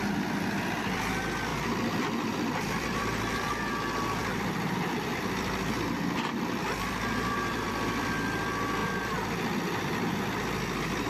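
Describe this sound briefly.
Mahindra 475 DI XP Plus tractor's four-cylinder diesel engine running under load while the tractor is stuck in deep mud.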